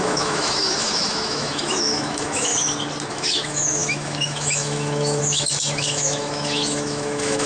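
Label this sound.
songbird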